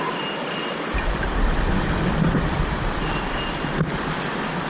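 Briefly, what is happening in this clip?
Creek water flowing over a shallow stream bed, a steady rush.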